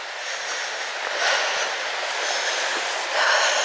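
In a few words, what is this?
breathing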